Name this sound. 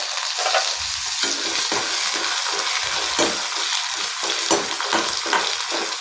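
frying onions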